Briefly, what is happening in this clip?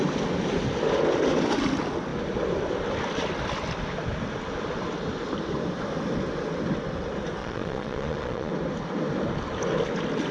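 Surf washing and breaking over a rocky shoreline at the waterline, with wind on the microphone.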